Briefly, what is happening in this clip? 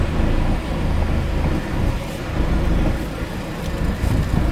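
Car engine running slowly or idling, heard from inside the cabin as a steady low hum.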